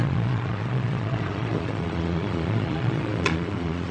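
Two sharp metal clacks, one just after the start and one about three and a half seconds later, typical of a steel spatula striking a flat iron griddle. Under them is a steady low rumble.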